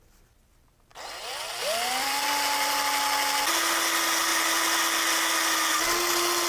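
Cordless drill starting about a second in, its motor whine rising to speed and then running steadily, stepping up in pitch about halfway, as it re-drills a blocked wire hole through the taillight mounting plate; it stops just before the end.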